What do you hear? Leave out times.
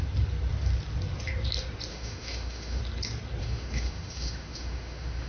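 A cat eating raw minced meat from a bowl.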